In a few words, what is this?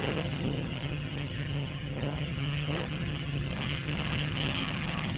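motorcycle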